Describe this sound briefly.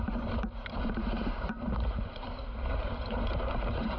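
Dog sled running over a groomed snow trail: a steady hiss and scrape of the runners on the snow, with wind on the microphone and a few sharp knocks from the sled.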